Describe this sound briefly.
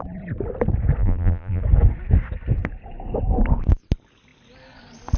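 Muffled rush of churning water and bubbles heard through a camera held underwater in a swimming pool, with many dull knocks and thumps from the camera being moved about.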